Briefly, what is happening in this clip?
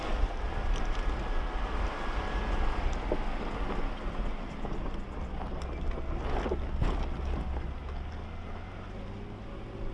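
Lifted Nissan R50 Pathfinder's engine running as it drives a rough, rocky trail, with scattered knocks and crunches from the tyres and running gear.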